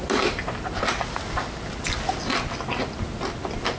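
A man chewing a kumquat: faint chewing with a few short crunchy clicks, the loudest about a quarter second in.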